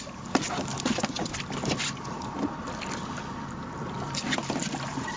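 Water splashing and sloshing against a boat's hull as a bull shark moves at the surface alongside, with wind buffeting the microphone in irregular gusts.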